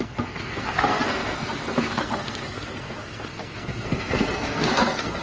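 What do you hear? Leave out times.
Komatsu D51PX bulldozer at work.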